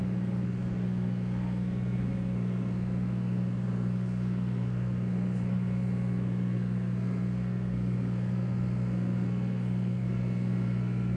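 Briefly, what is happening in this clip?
A large engine running steadily, a low, even hum that does not change pace.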